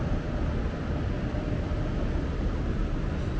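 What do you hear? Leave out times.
Steady low rumble of city ambience: a constant hum of distant traffic and machinery, with no distinct events standing out.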